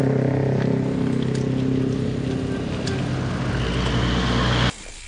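A motor vehicle's engine running steadily, which cuts off abruptly about five seconds in.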